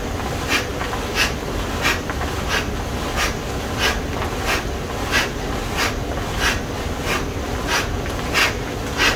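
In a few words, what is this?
breathing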